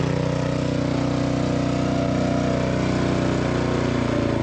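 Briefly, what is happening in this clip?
Small four-stroke engine, running on a substitute oil instead of engine oil, runs steadily through several cut-together stretches.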